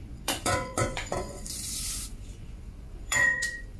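Rolled oats poured from a white ceramic cup into a stainless steel pot of water. The cup clinks on the pot's rim several times, there is a short hiss as the oats slide out, and one sharper ringing clink comes near the end.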